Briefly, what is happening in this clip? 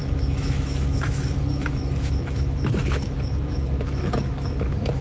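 Steady, evenly pulsing high insect chirping over a low background rumble, with scattered light taps.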